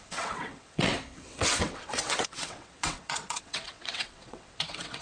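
Computer keyboard typing and mouse clicking in irregular bursts of sharp clicks, with quick rattling keystrokes near the end. A single heavy knock about half a second in is the loudest sound.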